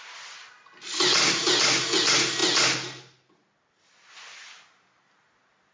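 LEGO EV3 motor-driven toy rifle firing a burst: the EV3 motor whirs for about two seconds with rapid clacking from the firing mechanism. A shorter, fainter burst of noise comes about a second later.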